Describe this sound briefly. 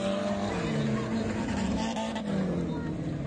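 Engines of a pack of small hatchback stock cars racing on a dirt track, several at once, their pitch rising and falling as they rev up and lift off.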